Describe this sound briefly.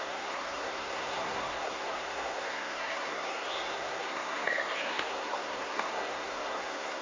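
Steady rushing of water from a rocky stream tumbling over small cascades.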